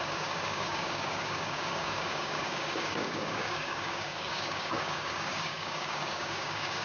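Beef and baby-corn stir-fry sizzling and simmering in its sauce in a wok while being stirred with a spatula, a steady hiss with two light knocks against the pan about two and a half and four and a half seconds in.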